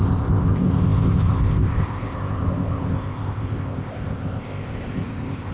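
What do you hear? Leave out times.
Heavy earthmoving machinery's diesel engine running steadily.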